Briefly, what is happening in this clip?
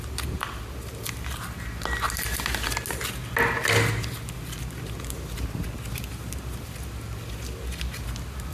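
Slime being squeezed and pressed by hand: soft, sticky squishing and crinkling.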